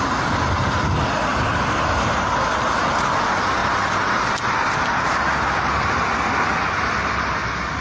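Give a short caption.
Outdoor ambience on a phone recording.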